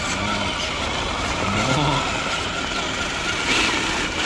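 Traxxas Mercedes-Benz G63 6x6 RC crawler climbing over rocks, its electric motor and drivetrain whirring steadily under load.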